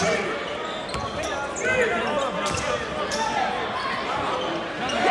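Basketball game sounds in a gym: a ball dribbled on the hardwood court, sneakers squeaking, and crowd voices echoing in the hall. The squeaks and noise grow louder near the end.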